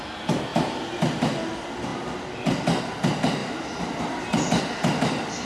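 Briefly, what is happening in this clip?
Electric commuter train rolling past along the platform.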